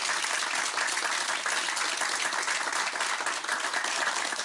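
Studio audience applauding: dense, steady clapping that eases off slightly near the end.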